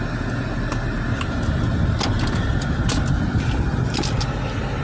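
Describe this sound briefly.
2021 Toyota Tacoma's engine idling, a steady low hum heard from inside the cab.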